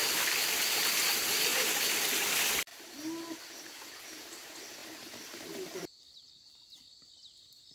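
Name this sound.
waterfall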